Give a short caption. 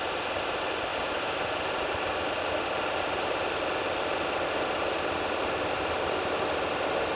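OXO pour-over electric kettle heating water on its base: a steady hiss and rumble of the water coming up toward a boil, growing gradually louder as it heats.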